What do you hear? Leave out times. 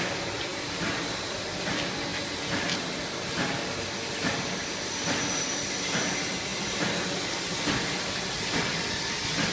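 Ball-pen barrel plastic extrusion line running.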